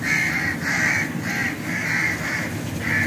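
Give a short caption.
Crows cawing over and over, many short calls in quick runs, with a low steady hum underneath.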